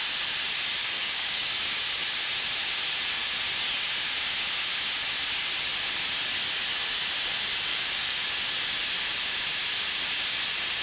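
Steady cockpit noise of a Europa XS in cruise flight: its six-cylinder Jabiru engine and propeller running, under a loud, even rush of air, heard from inside the cabin.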